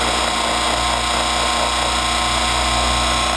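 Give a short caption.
Align T-Rex 550 electric radio-controlled helicopter in steady flight, heard close up from a camera on its frame: a loud, steady whine of the motor and gears with rotor noise.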